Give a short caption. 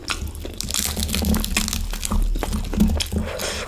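Close-miked biting and chewing of a crisp fried samosa and a green chilli.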